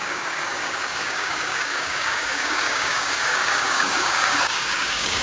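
Steady rush of flowing water: a stream running over rocks, with a waterfall falling nearby.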